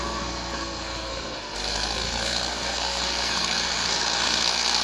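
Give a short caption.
YuMZ-6 tractor's four-cylinder diesel engine working under load as it ploughs through deep snow, its pitch climbing and falling several times with the throttle.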